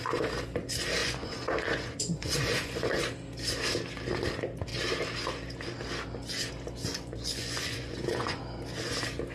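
A spatula scraping and knocking against a plastic mixing bowl as French fries are stirred and tossed in a thick sauce to coat them: soft, irregular scrapes and clicks.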